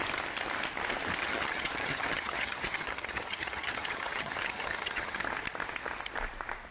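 Crowd applause: dense hand clapping that fades out about six and a half seconds in.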